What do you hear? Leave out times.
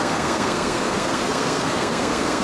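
A small mountain creek rushing steadily over a little cascade and riffle into a pool.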